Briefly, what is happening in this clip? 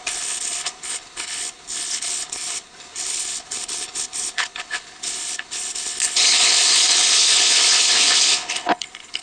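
Aerosol can of STP carb spray cleaner sprayed onto wiring loom connectors in repeated hissing bursts, mostly short.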